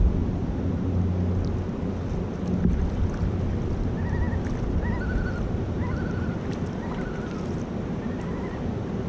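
A canoe moving slowly on calm water: water washing along the hull, with wind on the microphone and a couple of dull knocks, at the start and near 3 s. A bird calls in a series of short chirps in the middle.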